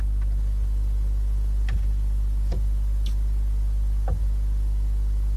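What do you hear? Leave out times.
Steady low electrical hum on a nest-box camera's audio feed.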